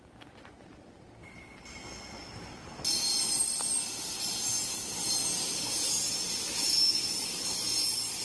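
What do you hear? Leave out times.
Train wheels squealing against the rails.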